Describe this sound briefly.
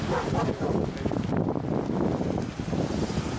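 Cars driving past on a street: steady tyre and engine noise from passing traffic.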